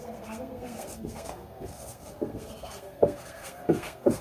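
Felt-tip marker writing on paper: faint scratching strokes, with a few sharper taps of the tip near the end.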